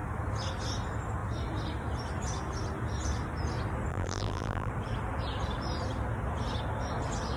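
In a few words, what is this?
bird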